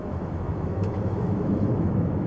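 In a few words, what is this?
ambient noise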